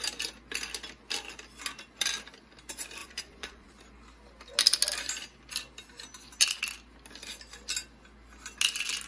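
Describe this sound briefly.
Hard plastic toy kitchenware clattering: a plastic ladle scraping and knocking in a small plastic toy pot and plastic toy food dropping into a plastic bowl.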